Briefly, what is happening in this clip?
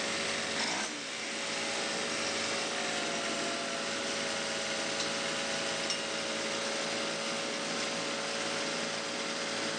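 Honda four-stroke outboard motor running steadily.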